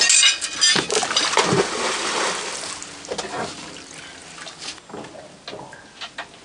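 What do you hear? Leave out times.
Clinks and knocks of metal gear being handled on a wooden deck.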